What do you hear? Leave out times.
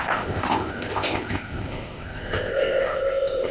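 One-wall handball rally on an outdoor concrete court: sharp smacks of the small rubber ball off gloved hands, the wall and the ground.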